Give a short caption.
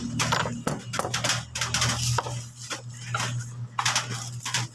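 Dense, irregular crinkling and crackling of plastic sheeting and bubble wrap while a cardboard box is handled and cut open with scissors, over a steady low hum.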